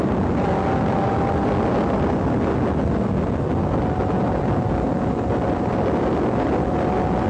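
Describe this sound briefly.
Sport bike engine cruising at road speed, heard from the rider's seat, with heavy wind rush over the microphone.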